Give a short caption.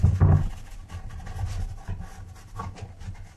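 A wooden cutting board being handled and rubbed on a tabletop: irregular scuffing and low thuds.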